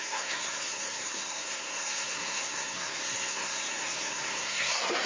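Shallow floodwater making a steady watery hiss, with a louder splash about four and a half seconds in that lasts about a second.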